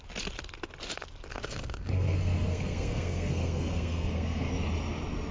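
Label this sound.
airplane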